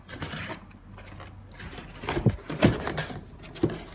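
A cardboard shoe box being handled and turned, its surfaces rubbing and scraping, with a few sharp knocks in the second half.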